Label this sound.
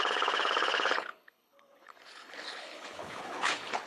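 airsoft gun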